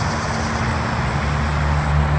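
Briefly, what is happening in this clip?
Steady outdoor background: a low, even hum with a noisy rush over it, and a thin high insect trill.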